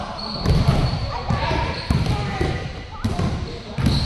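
Basketballs bouncing again and again on an indoor gym floor, several balls going at once in irregular thuds, with children's voices in the large hall.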